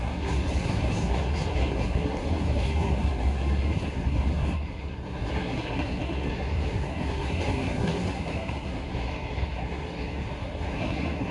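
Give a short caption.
Freight train wagons (hopper cars, gondolas and flatcars) rolling past at speed: a steady rumble, with the wheels clacking over the rail joints in regular beats.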